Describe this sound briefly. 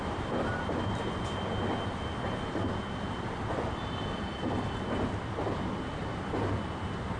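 JR West 223 series 2000 electric train running at speed, heard from inside the car.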